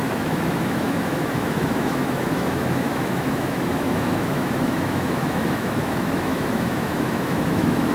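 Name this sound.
background rumble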